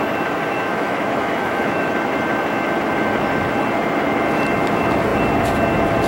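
Distant freight train approaching out of sight: a steady rumbling noise that slowly grows louder and fuller in the low end, with a few faint steady high tones over it.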